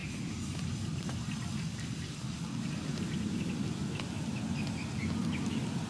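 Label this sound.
wood fire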